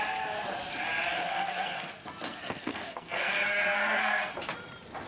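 Sheep bleating: a few long, drawn-out bleats, with brief knocks and rustles of handling between them.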